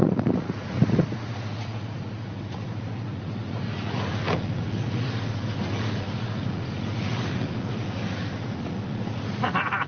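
Car driving on a wet, flooded road, heard from inside the cabin: a steady hum of the engine and road under an even hiss of tyres on the wet pavement. Wind buffets the microphone for about the first second.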